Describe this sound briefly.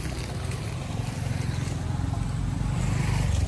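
Street traffic.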